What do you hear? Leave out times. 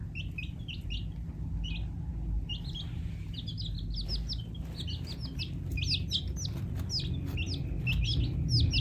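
Baby chicks peeping.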